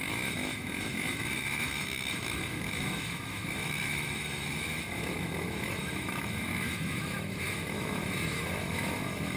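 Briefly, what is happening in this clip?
Racing quad (ATV) engines revving hard as the quads are ridden through deep mud, the pitch rising and falling with the throttle.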